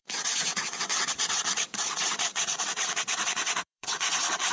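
Rapid sketching strokes scratching across paper, a dense run of quick scratches with a brief break about four seconds in.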